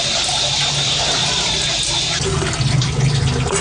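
A steady hiss like running water, with a few light taps of a knife on a wooden chopping board as raw pork is cut, in the second half.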